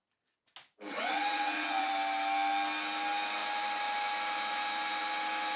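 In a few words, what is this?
router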